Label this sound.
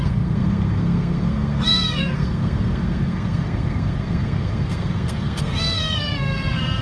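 cat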